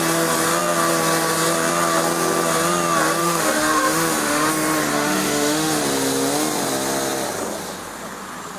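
Diesel engine of a tracked logging skidder revving up, then running with its pitch wavering up and down, and dropping away about seven seconds in.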